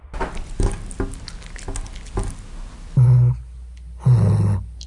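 Rustling and pattering of a Pomeranian running through tall grass. Then, about two and a half seconds in, the Pomeranian gives two short, low, loud vocal sounds, about a second apart.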